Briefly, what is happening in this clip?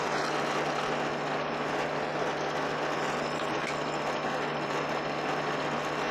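Powermatic drill press motor running steadily while a quarter-inch bit drills holes in a metal plate, with a couple of sharp knocks and brief high squeals along the way.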